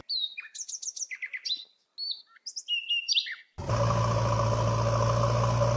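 Small birds chirping in quick, high calls, several of them sweeping down in pitch, for about three and a half seconds. A steady engine drone cuts off abruptly just before the chirps and starts again about three and a half seconds in.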